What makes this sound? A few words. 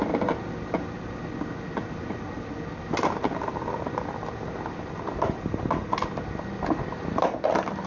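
cat toy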